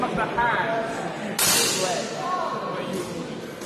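A single sharp clash of steel training longswords about one and a half seconds in, ringing briefly in the large hall, with chatter underneath.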